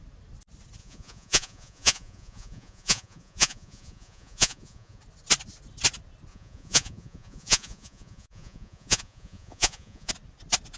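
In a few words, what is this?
staple gun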